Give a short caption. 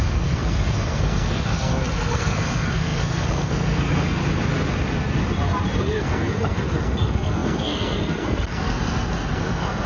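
Steady road and traffic noise heard from inside a moving car driving through city streets, with a low rumble.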